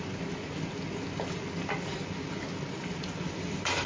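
Chicken in masala gravy sizzling in an aluminium pot while a wooden spoon stirs it, with a few faint scrapes. Near the end, two loud knocks close together as the spoon is tapped against the pot.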